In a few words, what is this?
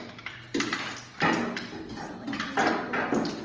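metal clanking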